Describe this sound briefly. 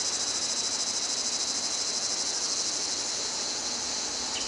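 Steady, high-pitched shrilling of an insect chorus.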